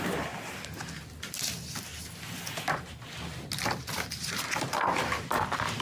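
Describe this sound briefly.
Rustling, scuffing and scattered knocks as a hardcover picture book is handled, opened and its pages turned close to the microphone, with bumps from the recording device being moved.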